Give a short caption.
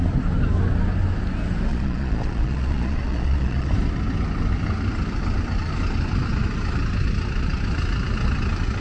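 Road traffic on a city street, with cars and a truck passing.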